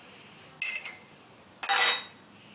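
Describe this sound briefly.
A clear drinking glass knocking and clinking on a granite countertop.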